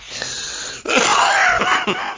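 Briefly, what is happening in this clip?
Wind buffeting an action camera's microphone, with rushing water, on an inflatable banana boat towed at speed.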